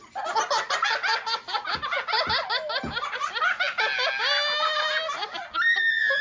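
Children laughing hard in quick fits of giggles, with high squeals in the middle and a long high-pitched shriek near the end.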